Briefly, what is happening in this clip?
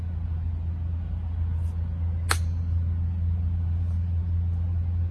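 Sand wedge chip shot.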